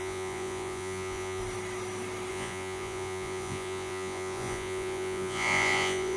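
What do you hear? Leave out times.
Vacuum cleaner running steadily with a constant whine, its hose nozzle worked over a dog's short coat.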